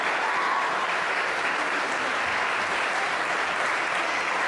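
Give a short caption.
A congregation applauding steadily after the wedding kiss.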